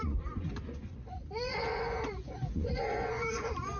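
A young child crying on board an airliner in long, high wails, two long ones in a row in the middle, over the steady low hum of the aircraft cabin.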